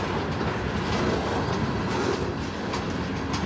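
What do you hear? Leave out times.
Freight cars of a passing manifest train rolling by close up: a steady rumble of steel wheels on the rails with repeated clicks and clacks as the wheels cross rail joints.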